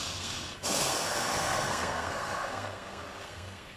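A person breathing audibly: a sudden exhale about a second in that fades away over a second or two, over a steady background hiss.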